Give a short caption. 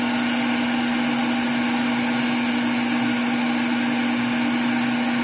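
BEST BST-863 hot air station: three short high beeps from its buzzer.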